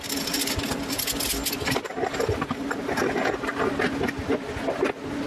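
Rapid, busy clicking and clattering of a metal microphone boom arm's parts being handled and fitted together, in sped-up footage, over a steady hum; the sound drops out briefly near the end.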